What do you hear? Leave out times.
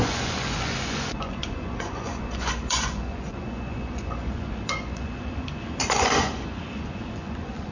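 Vegetables sizzling steadily in a hot wok as they are stir-fried with wooden chopsticks, with sharp clicks of the chopsticks against the pan.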